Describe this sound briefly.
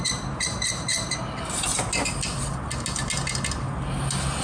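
Clear plastic kit bag crinkling and plastic model-kit parts trees clicking as they are handled.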